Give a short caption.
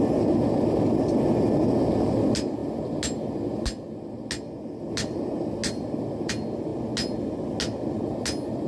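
Hand hammer striking hot steel on an anvil, forging a knife blade.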